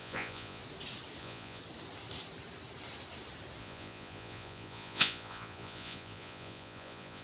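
A steady high-pitched insect drone, as of crickets, with a few short sharp clicks, the loudest about five seconds in.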